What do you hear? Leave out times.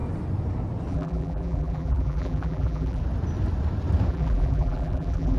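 Street sound with a vehicle on cobblestones.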